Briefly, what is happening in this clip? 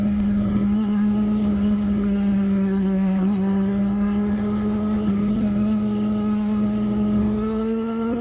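Motorcycle engine running hard at high revs, heard from the bike itself at track speed, its pitch drifting slowly up and down through the corners over a steady rushing noise.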